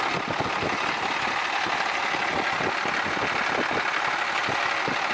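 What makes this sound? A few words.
diesel engine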